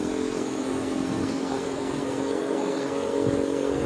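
An engine running steadily at a constant pitch, with a few faint short, high, rising chirps a couple of seconds apart.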